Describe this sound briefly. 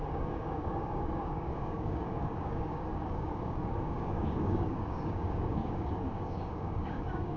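Hankyu 8300-series electric train heard from inside the car as it pulls away and gathers speed.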